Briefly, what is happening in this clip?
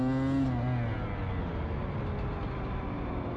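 Dirt bike engine running as the bike is ridden, mostly at a steady pitch.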